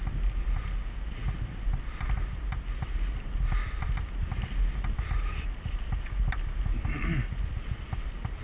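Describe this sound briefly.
Mountain bike riding down a gravel forest trail: wind rumbling on the microphone over the tyres rolling on loose surface, with a few sharp knocks and rattles from the bike as it goes over bumps.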